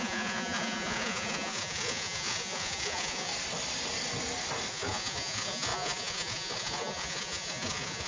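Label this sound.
steam locomotive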